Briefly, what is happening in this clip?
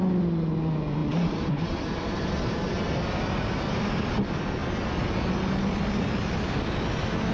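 Rotax DD2 kart's 125 cc single-cylinder two-stroke engine at racing speed, heard onboard.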